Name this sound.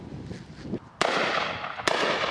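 shotgun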